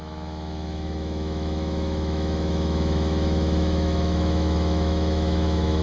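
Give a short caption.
Single-engine floatplane's piston engine and propeller running steadily, heard from inside the cabin.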